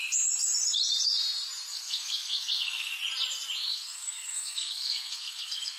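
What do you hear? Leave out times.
Cockatiel chattering and warbling in several bouts of rapid, high-pitched trills.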